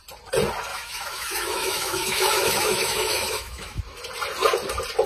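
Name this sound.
water sloshing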